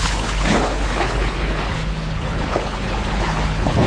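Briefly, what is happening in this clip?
Sailboat running under sail and engine: the engine drones steadily beneath the rush of water along the hull at the bow and wind on the microphone, with a few brief louder rushes of water.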